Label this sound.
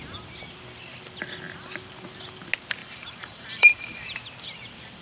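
baseball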